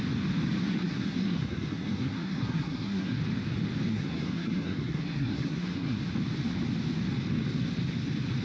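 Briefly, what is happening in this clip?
Falcon 9 first stage's nine Merlin 1D engines heard from the ground during ascent as a steady, loud rumble with a hiss above it, about half a minute after liftoff.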